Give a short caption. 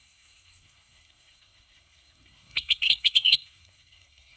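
Ruby-throated bulbul (kutilang emas) singing.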